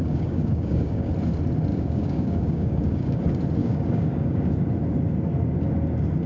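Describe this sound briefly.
Airbus A321 takeoff heard from inside the cabin over the wing: loud, steady engine noise at takeoff power with runway rumble during the takeoff roll.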